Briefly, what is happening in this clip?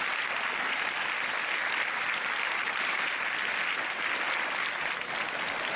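A large crowd applauding.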